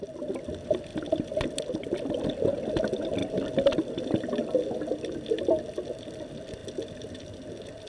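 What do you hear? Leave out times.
Muffled underwater gurgling and rushing of a scuba diver's exhaled bubbles, heard through the camera's housing, swelling and fading a couple of times, with a few sharp clicks.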